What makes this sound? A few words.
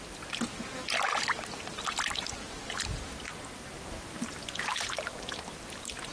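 water splashing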